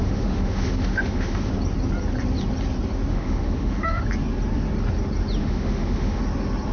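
A baby monkey's short, high squeaky calls: a brief one about a second in and a stronger one about three and a half seconds in, over steady low background noise.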